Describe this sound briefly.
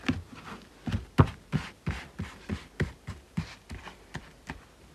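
Oracle cards being shuffled by hand.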